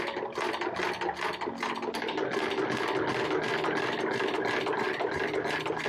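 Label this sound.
sewing machine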